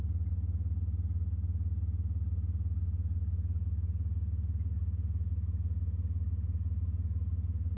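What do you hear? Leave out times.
A 2005 Jeep Wrangler TJ's 4.0 L inline-six engine idling steadily, heard from underneath the vehicle near the exhaust.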